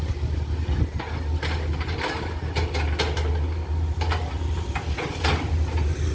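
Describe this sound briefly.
Excavator's diesel engine running steadily at a track-construction site.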